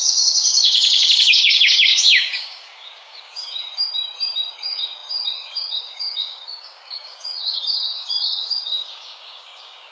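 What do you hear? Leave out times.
A recording of birdsong.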